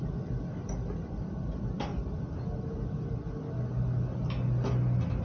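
Scattered clicks and knocks of a folding camping stove's parts being handled and fitted together, over a steady low hum.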